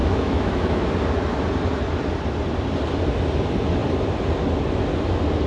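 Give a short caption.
Ocean surf breaking and washing up a sandy beach: a steady rushing noise with a deep low rumble.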